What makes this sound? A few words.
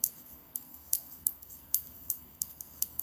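knitting needles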